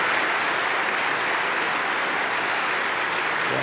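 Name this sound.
applause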